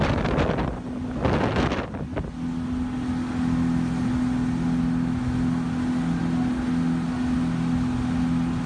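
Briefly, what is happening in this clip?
Boat engine running at a steady pitch.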